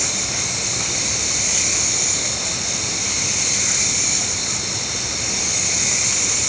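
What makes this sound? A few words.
crickets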